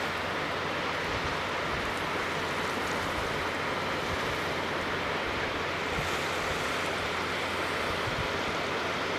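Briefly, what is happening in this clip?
Small waves washing steadily onto a sandy beach, with brant geese calling.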